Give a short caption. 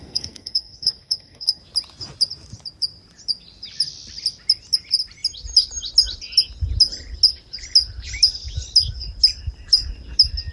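Outdoor morning birdsong.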